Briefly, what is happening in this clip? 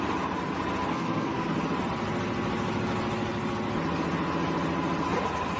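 Diesel engine of a tipping-bucket concrete mixer running steadily.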